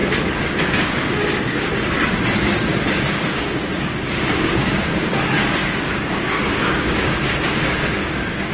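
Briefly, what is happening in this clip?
Double-stack container wagons of a freight train rolling past: a steady rumble and clatter of steel wheels on rail, with a continual clickety-clack of wheels over the track.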